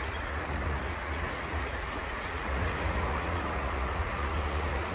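Steady low rumble with a hiss of outdoor background noise, without any meowing.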